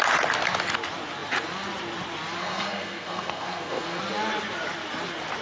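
Audience applauding briefly, dying away after about a second and a half, then faint voices murmuring.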